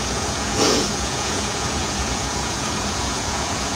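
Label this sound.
faucet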